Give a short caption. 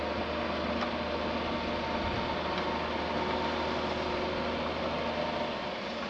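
Doosan DX180 LC excavator's diesel engine running steadily as the machine works.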